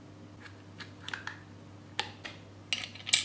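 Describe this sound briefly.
Irregular sharp clicks and light taps of small parts being handled: a clear acrylic control panel fitted over an amplifier board's potentiometer shafts.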